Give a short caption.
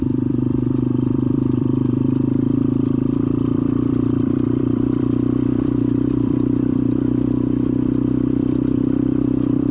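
KXD 125 pit bike's single-cylinder four-stroke engine running steadily under way.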